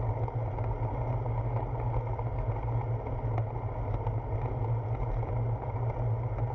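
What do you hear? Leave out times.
Steady wind rush and rolling rumble on a handlebar-mounted GoPro Hero 4's microphone as the bicycle rides along a concrete path, heaviest in the low end and unbroken throughout.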